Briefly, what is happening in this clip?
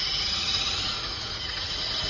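Royal Enfield Interceptor 650's parallel-twin engine running steadily under way, heard from the rider's position.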